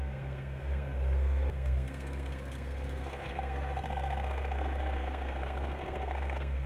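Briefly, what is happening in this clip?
Mini excavator's diesel engine running steadily, its loudness rising and falling as the machine works.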